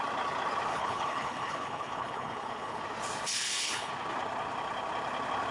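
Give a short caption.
Diesel semi truck engine idling steadily.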